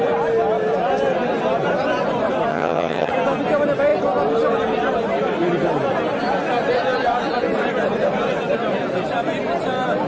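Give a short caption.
A large crowd of men talking at once: a dense, steady babble of many overlapping voices, with an occasional voice held a little longer above the rest.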